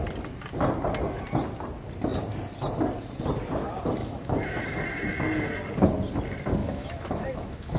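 Horses' hooves clopping and shifting on the barn's concrete apron, with a horse whinnying once for about a second, about halfway through.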